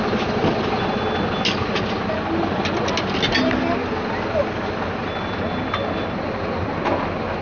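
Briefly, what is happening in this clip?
City bus running.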